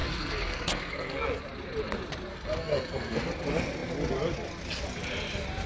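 A vehicle engine running close by, a steady low rumble with people talking over it; a sharp click about a second in and another about two seconds in.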